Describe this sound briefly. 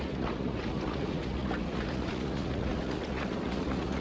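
Ocean surf washing up a sandy beach, with wind buffeting the microphone and feet splashing through the shallow water.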